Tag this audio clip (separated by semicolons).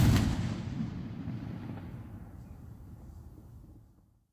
bang; bomb; boom; explode; explosion; firework; fireworks; gun; missile; rocket; war